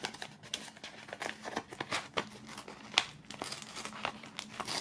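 White paper envelope being pried open by hand, its lightly glued flap pulling away with many short, irregular crackles and rustles of crinkling paper.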